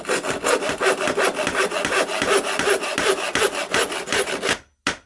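Hand saw cutting through wood in quick, even strokes, stopping about four and a half seconds in. Then a click and a sharp knock followed by a short ringing metallic tone.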